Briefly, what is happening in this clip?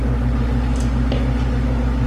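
Steady low hum of a running household appliance or fan.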